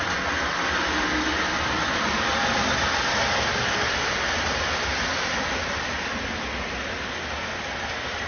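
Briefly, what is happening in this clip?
Model train, a Santa Fe Alco locomotive pulling a short string of cars, running steadily around the layout track: a continuous rumble of motor and wheels on the rails.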